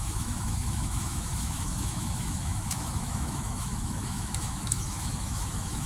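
Steady low rumble under a thin high hiss of small fountain water jets splashing.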